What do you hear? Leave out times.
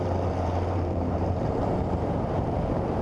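Pitts S-1S aerobatic biplane's engine and propeller in flight, with heavy air noise across the wing-mounted microphone.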